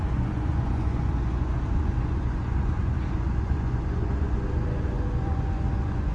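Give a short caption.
Steady low engine rumble of vehicles idling.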